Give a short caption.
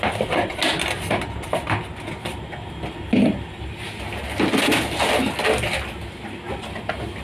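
Kitchen handling noises.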